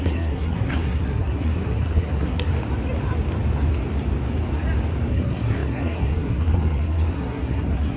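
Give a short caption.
Open-air ambience: a steady low rumble with faint, distant voices now and then.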